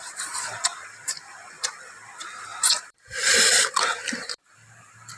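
Close eating sounds: chewing, with small sharp clicks and crunches as cooked shellfish is picked apart by hand. A louder crunch and rustle about three and a half seconds in, cut off abruptly about a second later.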